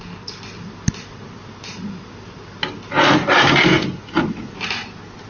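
A plastic router casing being handled and turned over on a desk. A sharp click comes about a second in, then a loud scraping rub lasting about a second around three seconds in, and two lighter rubs after it.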